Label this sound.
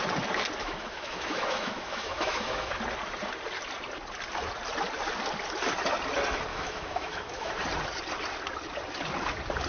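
frying steak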